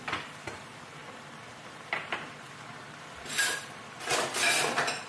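Dishes and kitchen utensils being moved about at a counter and sink: a few light knocks and clinks, then a louder clatter lasting about a second and a half past halfway.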